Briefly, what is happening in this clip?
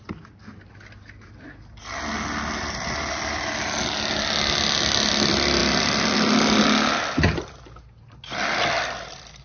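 Bubba Pro Series cordless electric fillet knife running in four bursts as it cuts fillets off a trout.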